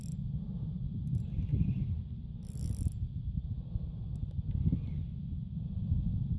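Spinning reel being cranked steadily, its gears and rotor whirring as line is wound in, under a steady low rumble, with short hissy bursts near the start and about two and a half seconds in.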